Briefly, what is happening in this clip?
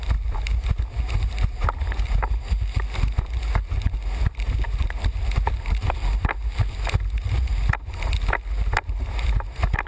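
Windsurf board planing fast over choppy sea, with frequent sharp slaps and splashes of the hull on the chop. Heavy steady wind rumble on the microphone underlies it.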